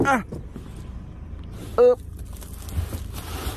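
A man's short grunts, twice, over a steady low rumble, followed near the end by a rustling handling noise around the sack that holds the python.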